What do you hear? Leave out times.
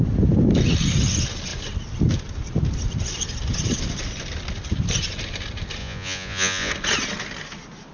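Tamiya Super Clod Buster RC monster truck driving over grass: its Tamiya Super Sport TZ electric motors and gearboxes whine in spurts as the throttle comes on and off.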